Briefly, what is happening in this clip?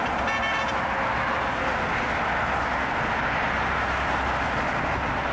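Cars going past on a highway with horns honking.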